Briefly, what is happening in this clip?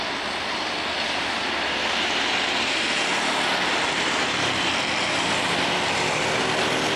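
Airbus A330 airliner's jet engines running as it rolls along the runway, growing steadily louder.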